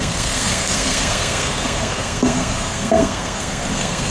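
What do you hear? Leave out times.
Raw potato sticks coated in rice flour sizzling as they fry in hot oil in a metal kadai.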